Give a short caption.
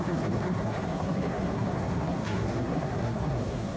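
Tobacco-processing machinery running steadily on a factory floor: a loud, even mechanical din with a steady low hum underneath.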